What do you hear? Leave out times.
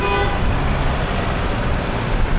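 City street traffic rumbling steadily.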